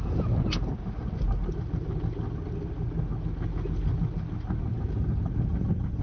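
Sailboat's engine running slowly and steadily as the boat is motored in to a pontoon, with one sharp click about three quarters of a second in.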